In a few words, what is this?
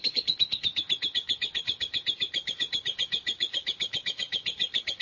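lovebird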